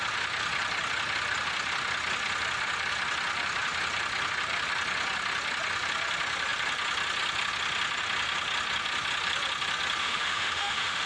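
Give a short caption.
Massey Ferguson 375 tractors' diesel engines idling steadily.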